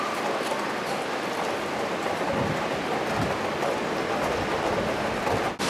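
Steady rain falling, with a faint patter of scattered drops. Near the end it cuts off, and a louder, hissier rushing sound takes over.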